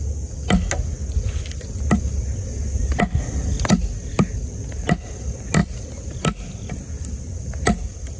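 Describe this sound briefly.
Extrema Ratio Tuscan fixed-blade knife chopping into wood.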